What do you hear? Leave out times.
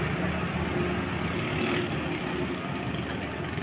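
Heavy diesel truck engines labouring up a steep hairpin climb. Other car and motorcycle engines are heard around it.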